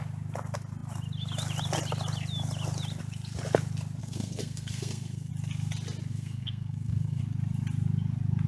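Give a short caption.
Dry phragmites reed stalks crackling and snapping as a person pushes into the reed stand to cut them, over a steady low rumble.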